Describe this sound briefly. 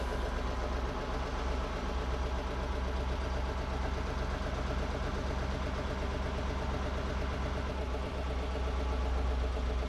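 Dennis RS130 fire engine's engine running as it drives slowly, heard from inside the cab.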